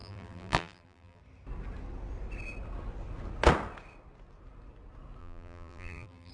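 Homemade pop-pop cracker (match heads and gravel wrapped in tissue and tape) thrown at a concrete wall and exploding on impact: a short sharp crack about half a second in, then a much louder bang near three and a half seconds in.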